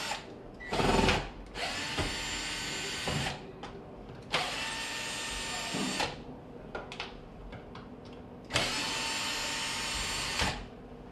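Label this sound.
power drill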